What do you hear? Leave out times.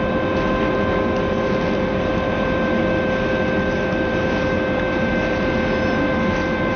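Large cruise ferry's engines and machinery running as it moves off, a steady drone with a constant humming tone over it.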